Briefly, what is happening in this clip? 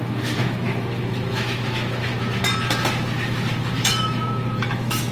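A metal spatula scraping and clicking on a steel teppanyaki griddle and plate as grilled vegetables are scooped up.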